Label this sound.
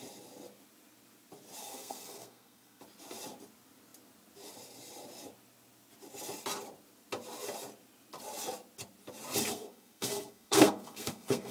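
mounting ring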